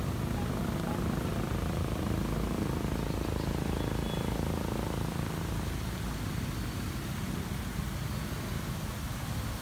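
Water jets of a large dancing fountain spraying and splashing: a steady rushing noise with a low, rough rumble underneath.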